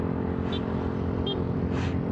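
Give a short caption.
Motorcycle engine running steadily at cruising speed, with wind and road noise.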